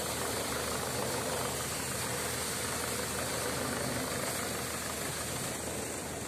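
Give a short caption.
Tractor-powered thresher running at working speed with crop going into its drum.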